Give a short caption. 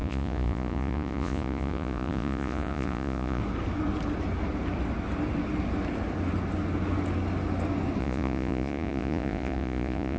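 Steady low rumble and hum of a train standing at a station platform.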